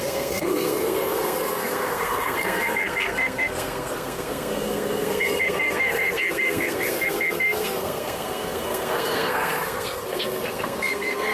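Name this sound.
reversing alarm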